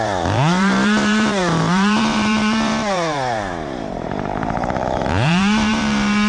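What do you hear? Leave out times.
Chainsaw cutting into a palm tree's dead fronds and fibrous trunk, the engine revving up to full speed and falling back toward idle over and over between cuts, with a few short quick blips of the throttle.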